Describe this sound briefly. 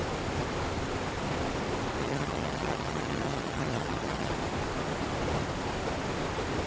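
Fast water of a stream rapid rushing steadily, an even, unbroken hiss.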